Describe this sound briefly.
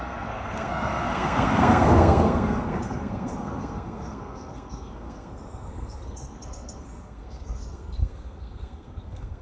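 A car drives past.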